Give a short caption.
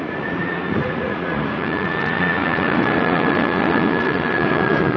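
Boeing 767-300ER jet airliner on final approach with landing gear down, its twin-engine roar growing louder as it nears.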